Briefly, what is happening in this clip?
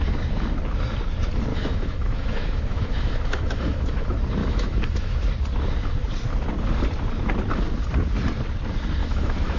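Wind rumbling over the microphone of a camera carried on a mountain bike riding a trail, with frequent small clicks and rattles as the bike goes over bumps.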